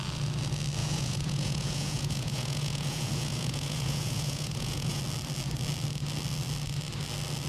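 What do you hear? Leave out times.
Electric arc welding on steel plate: a steady hiss and crackle of the welding arc.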